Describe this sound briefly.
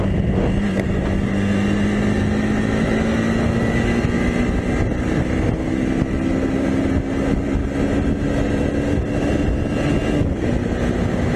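Kymco Quannon 125's single-cylinder four-stroke engine pulling hard at speed on the road.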